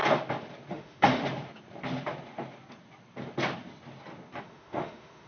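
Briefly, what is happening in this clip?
A metal kick scooter and sneakers knocking and scraping on corrugated roof panels in a run of clattering bursts.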